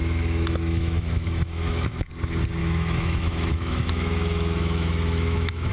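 Steady drone of a jump plane's engine and propeller, heard from inside the cabin with the door open, over a rushing wind. A few sharp knocks break through, near the start, in the middle and near the end.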